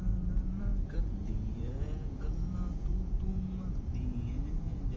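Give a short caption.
Steady low rumble of city road traffic: car, motorbike and auto-rickshaw engines and tyre noise heard from within the traffic.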